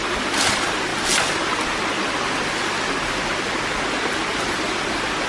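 Dry leaves and twigs rustling twice, briefly, about a second in, as undergrowth is handled, over a steady even hiss.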